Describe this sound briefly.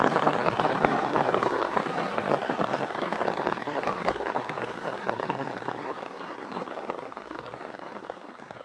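Heavy downpour of rain on a river's surface.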